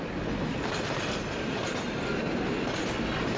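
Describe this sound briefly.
Container freight wagons rolling past close by, the wheels clicking rhythmically over the rail joints.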